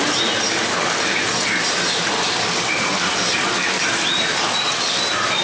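Steady rush and trickle of aquarium water, the filter return splashing into the tank.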